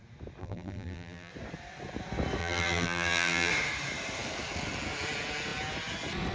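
A pack of racing go-karts passing close by, their engines buzzing and building to loudest about two and a half to three and a half seconds in, then easing off. Near the end it changes to one kart's engine running steadily, heard from on board.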